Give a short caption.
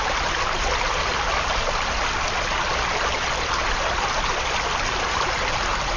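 Shallow creek running over rocks and pebbles.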